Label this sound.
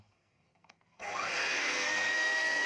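vacuum cleaner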